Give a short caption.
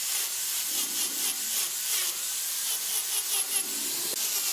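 Handheld angle grinder with an abrasive sanding disc grinding down a curved wooden handrail block, a steady high whine with a hiss of wood being abraded.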